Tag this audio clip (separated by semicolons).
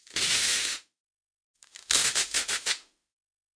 paper-rip; paper-tear; spiral-notebook; paper; rip; tear